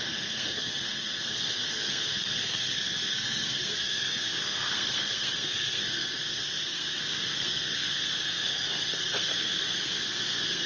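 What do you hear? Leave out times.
Steady insect chorus: a continuous high buzz holding at one pitch.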